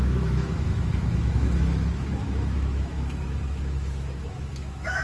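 Steady low engine rumble of a motor vehicle running close by. A rooster starts to crow right at the end.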